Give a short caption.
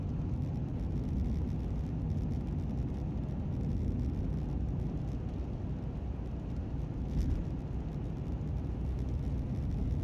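Steady low road and engine rumble inside a car's cabin, a 4x4 running on winter tyres over a snow- and ice-covered highway.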